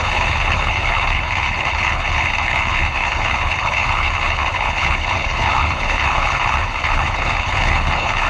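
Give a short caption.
B-Mod dirt track race car's engine idling steadily with the car standing still, heard from inside the cockpit.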